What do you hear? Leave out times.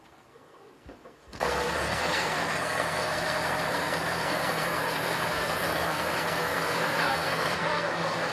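A truck engine running steadily at raised speed, powering a truck-mounted loader crane as it lifts a section of a fairground ride.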